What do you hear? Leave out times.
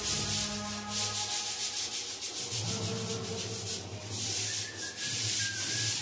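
Hand sanding of dried wall putty: several painters rubbing it down with sandpaper at once, a dense run of rapid, scratchy back-and-forth strokes.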